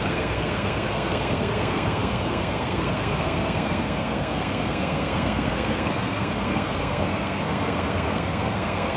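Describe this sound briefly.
Industrial axial exhaust fan with an aluminium impeller and WEG electric motor running: a steady, loud rush of air.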